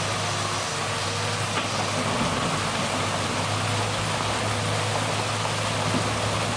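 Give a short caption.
Steady rush of flowing stream water over rocks, with the low, even hum of a John Deere excavator's diesel engine running underneath. A few faint knocks come through now and then.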